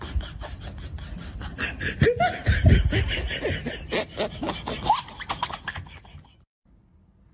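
Laughter in quick rhythmic bursts, louder from about one and a half seconds in, cutting off abruptly about six seconds in.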